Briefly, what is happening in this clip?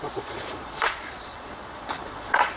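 Two wooden fighting staffs clacking together in a paired staff drill.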